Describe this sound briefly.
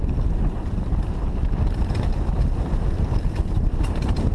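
Steady wind noise on the microphone of a camera riding on a Trek Fuel EX 8 full-suspension mountain bike descending a dirt singletrack at speed, with tyre rumble and small irregular clicks and rattles from the bike over the bumps.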